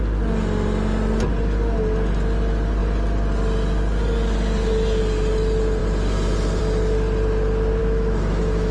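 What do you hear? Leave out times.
Skid steer engine running steadily at working throttle, heard from inside the operator's cab as the machine works its grapple bucket.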